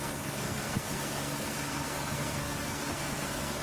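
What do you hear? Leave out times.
Tow boat's engine running steadily at towing speed, with water rushing past the hull and wind buffeting the microphone.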